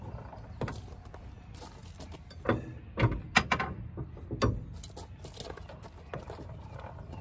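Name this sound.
tongue jack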